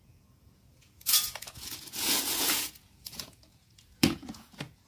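A plastic grain sack crinkling and rustling as it is handled, in two bursts, then a sharp knock about four seconds in followed by a few lighter knocks.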